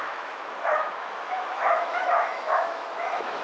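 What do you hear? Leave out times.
A dog barking in a run of short, sharp barks over steady road noise from a moving car.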